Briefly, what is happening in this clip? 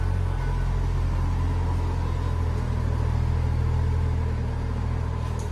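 A BMW N55 turbocharged inline-six runs steadily with a low rumble as the car rolls slowly out of the garage at low speed.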